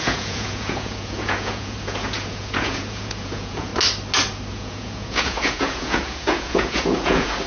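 Footsteps walking through a room, with two sharp clicks close together about three and a half seconds in from a light switch being flicked, the loudest sounds here. The steps come more often after the clicks.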